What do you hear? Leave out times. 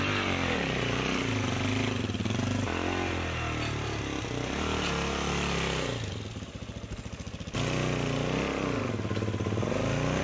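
Dirt bike engine ridden slowly, the revs rising and falling over and over as the throttle is blipped to balance the bike over rough ground.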